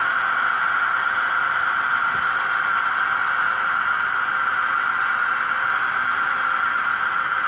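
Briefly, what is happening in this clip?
HO scale SDS Models NR Class model locomotive running on the layout track, giving a steady whirring hiss.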